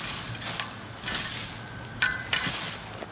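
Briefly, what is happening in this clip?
Garden rake dragged through dry wood-chip mulch, its tines scraping and rustling through the chips in a series of uneven strokes.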